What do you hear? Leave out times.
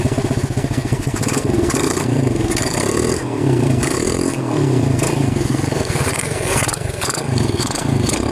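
Small single-cylinder four-stroke engine of a 110cc pit bike running.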